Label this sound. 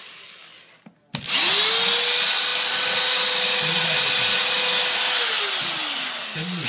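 power drill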